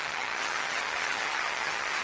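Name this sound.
applause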